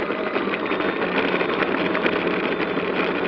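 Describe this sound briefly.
Twin 64 mm electric ducted fans of an E-Flite A-10 Thunderbolt II model jet whining at low throttle while it taxis, with gusts of wind on the microphone.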